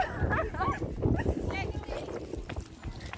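Young women's voices, short excited vocal sounds and chatter without clear words, over a low rumble on the phone's microphone as it is swung about.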